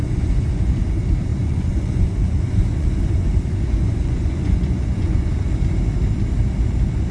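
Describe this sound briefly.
A Boeing 767-300's jet engines at takeoff power, heard from inside the cabin over the wing: a steady, deep rumble through the takeoff roll and climb-out.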